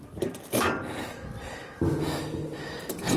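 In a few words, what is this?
metal panels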